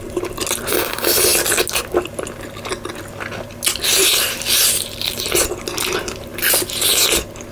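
A person chewing and smacking wet mouthfuls of curry and rice eaten by hand, in a run of short wet clicks, with a longer sucking slurp about three and a half seconds in as sauce is licked from the fingers.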